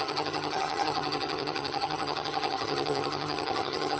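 Milling machine spindle turning an end mill at about 600–700 rpm, taking a roughing cut in a cast-iron casting: a steady mechanical whir with a fast, even rhythm.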